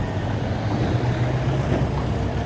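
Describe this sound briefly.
City road traffic recorded through a smartphone microphone: a steady low rumble of passing cars and vans.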